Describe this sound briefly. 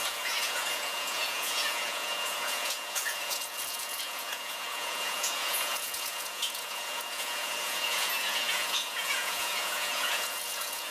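Steady rushing noise aboard a ferry under way, with a high steady whine running through it and scattered crackles and rubbing sounds.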